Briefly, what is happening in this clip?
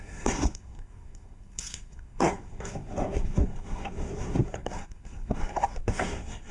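Seal stickers being picked and peeled off a Nexus 7 tablet's retail box: irregular scratching, clicks, tearing and crinkling.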